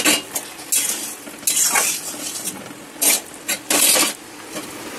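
A metal utensil clinking and knocking against a metal cooking pan, about eight strikes, with a cluster near the start and another near the end, over the faint bubbling of a dal-and-potato curry simmering.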